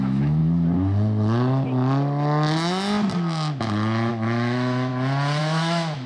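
Rally car engine at full throttle, accelerating hard through the gears: the pitch climbs and drops at each of three gear changes, with a few sharp cracks at the middle shift. It fades near the end as the car moves away.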